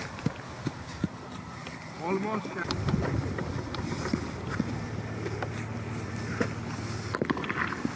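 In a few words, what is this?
cricket bat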